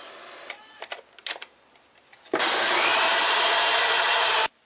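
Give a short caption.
A run of workshop handling noises as computer parts and fans are fitted into an aluminium briefcase: clattering, scraping and rustling with sharp clicks.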